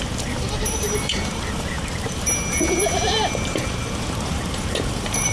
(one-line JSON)
{"title": "Pocinho, praia fluvial, Portugal - Pastor de cabras, Pocinho", "date": "2010-07-12 18:00:00", "description": "Pastor e suas cabras ao longo do Douro. Pocinho Mapa Sonoro do Rio Douro. Sheppard and his goats along the Douro. Pocinho, Portugal. Douro River Sound Map", "latitude": "41.13", "longitude": "-7.12", "altitude": "114", "timezone": "Europe/Lisbon"}